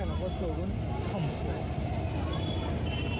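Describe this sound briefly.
People talking in the background over a steady low rumble.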